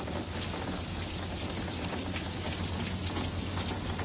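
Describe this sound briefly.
Steady rain: a dense, even hiss of falling rain with the fine ticks of individual drops, over a steady low hum.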